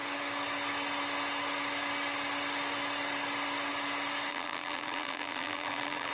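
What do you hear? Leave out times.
Heat gun running steadily, a whirring fan with a steady hum.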